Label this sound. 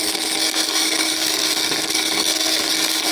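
welding arc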